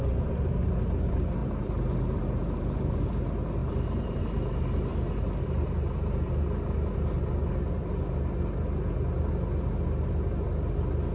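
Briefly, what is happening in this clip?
Scania Citywide LFA articulated city bus under way, heard from inside the passenger cabin: a steady low engine and road rumble.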